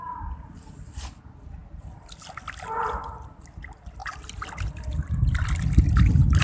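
Mesh keepnet being hauled up out of a pond with the catch of tilapia inside: water splashing and trickling through the net, the splashing getting louder over the last two seconds.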